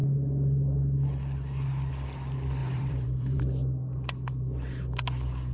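A steady low motor hum, with a few sharp clicks in the second half.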